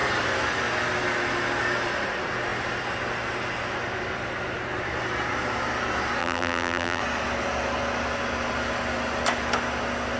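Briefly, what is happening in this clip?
1940 Monarch 10EE precision lathe running on its variable speed drive: a steady motor and gear whine over a low hum.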